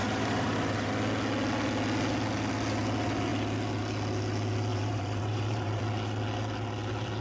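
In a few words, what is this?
tractor engine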